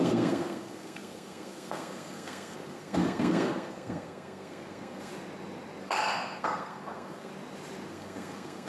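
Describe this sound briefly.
Chicken sizzling in a frying pan just after a cup of water has gone in. The hiss fades as the liquid heats. A spoon scrapes and knocks against the pan a handful of times during the stirring.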